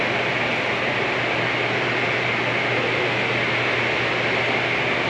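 Steady background hiss over a low, even hum: building ventilation noise in the room.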